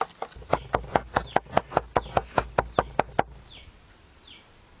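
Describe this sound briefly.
Cleaver chopping on a wooden board: a few separate knocks.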